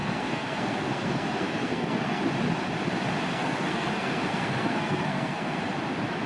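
Steady noise of huge ocean waves breaking and churning into white water, with no change in level.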